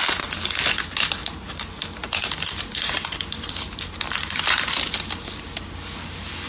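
Foil wrapper of a Panini football trading-card pack crinkling and crackling as it is peeled open and the cards are slid out, the crackles thickest in the first few seconds and thinning out near the end.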